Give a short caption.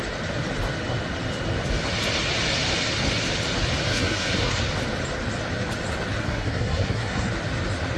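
Steady low rumble of a ship's machinery.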